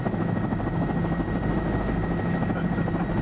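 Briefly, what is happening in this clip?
Helicopter engine and rotor noise heard from inside the cockpit in flight: a loud, steady drone with a low hum and a thin high whine held throughout.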